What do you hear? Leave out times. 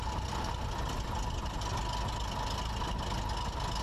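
Piper Super Cub's engine running steadily at low power through the landing rollout and taxi, with a loud steady low rumble.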